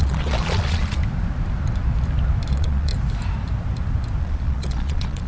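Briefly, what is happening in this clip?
A hooked bowfin thrashing at the surface beside a kayak.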